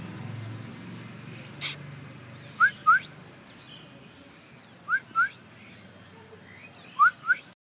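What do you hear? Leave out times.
Short rising whistles: one.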